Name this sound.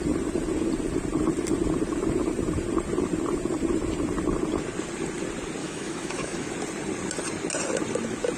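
boiling pot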